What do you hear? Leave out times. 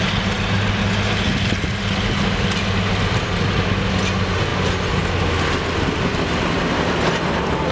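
A diesel locomotive passing with a steady low engine drone.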